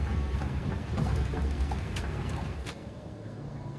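Low, steady road and drivetrain rumble inside the cabin of a Scania K360iB coach travelling at speed, with light ticks repeating every fraction of a second. About three seconds in, the rumble falls away to a quieter, lower hum.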